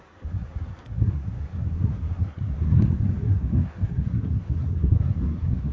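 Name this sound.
microphone noise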